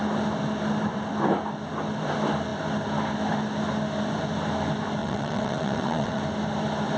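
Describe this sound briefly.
Electric Eurocity train running at speed, heard from on board: steady rolling noise of wheels on rail with a constant low hum.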